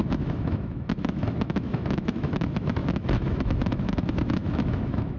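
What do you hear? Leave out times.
Aerial fireworks display.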